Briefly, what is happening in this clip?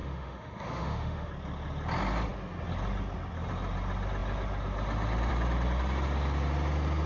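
1986 Mack R-model semi tractor's diesel engine idling steadily.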